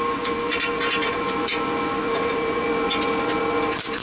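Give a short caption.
Lincoln 210MP wire-feed welder laying quick tack welds.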